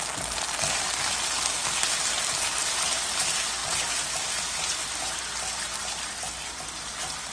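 Ketchup and brown sugar sizzling in a hot nonstick wok as they are stirred with a silicone spatula: a steady hiss that eases slightly toward the end. The sugar is cooking into the ketchup and darkening it.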